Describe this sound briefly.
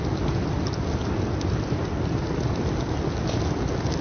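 Fire of dry leaves and debris burning, with a steady low rushing noise and frequent small crackles and pops throughout.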